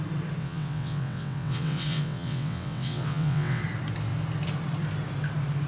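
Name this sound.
pouring oil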